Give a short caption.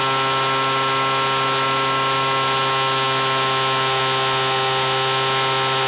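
Motor and propeller of a radio-controlled model aircraft, heard close up from a camera on board: a loud, steady buzzing drone.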